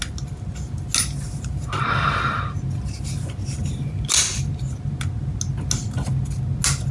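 A few scattered sharp metallic clicks from handling a button-lock folding knife and its pivot during reassembly, the loudest about four seconds in, with a brief soft rub about two seconds in.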